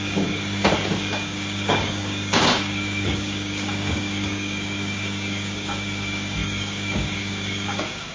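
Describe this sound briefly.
Bosch WAA28165GB washing machine giving off a faint, steady hum, with faint scattered clicks.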